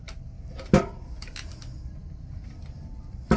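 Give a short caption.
Light clicks and taps of a trike wheel's hub being handled and slid onto its axle.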